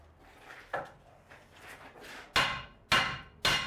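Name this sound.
hammer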